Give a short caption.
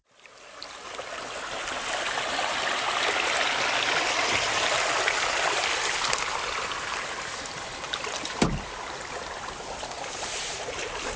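Flowing river water around a canoe under way, a steady rushing hiss with a few dull knocks.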